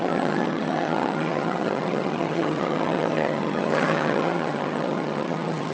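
Steady rumbling background noise of a large indoor arena, with a brief louder rush about three and a half seconds in.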